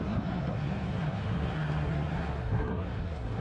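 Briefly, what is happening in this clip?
Can-Am Maverick side-by-side's engine running under way, heard from inside the open cab.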